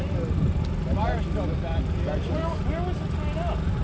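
A boat engine idling with a steady low hum, under indistinct voices.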